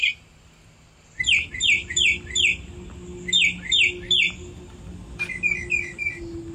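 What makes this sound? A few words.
bird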